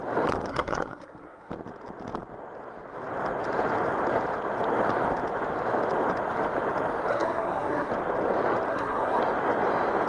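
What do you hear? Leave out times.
Bicycle ride on cracked asphalt heard from a bike-mounted camera: a steady rush of wind on the microphone and tyre noise, with scattered sharp clicks and knocks from the bike. It eases off briefly a few times.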